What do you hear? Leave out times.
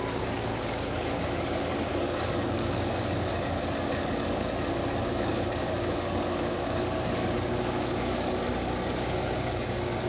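Tractor-driven wheat thresher running steadily, powered by the tractor's diesel engine at a constant speed, with its drum and fan blowing out chopped straw.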